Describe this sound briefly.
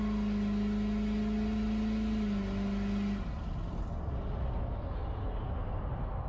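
Tuned turbo-diesel pickup engine, which the owner rates at 700–800 hp, pulling at full throttle. Its pitch climbs in steps through the gears, holds a steady note.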